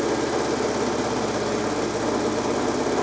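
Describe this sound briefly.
LG F12B8MD1 front-loading washing machine spinning its drum, a steady, even whir of drum and direct-drive motor with no knocks or changes in pitch.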